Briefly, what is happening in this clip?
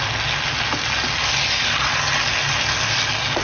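Shrimp and vegetables sizzling steadily as they are stir-fried in a nonstick frying pan.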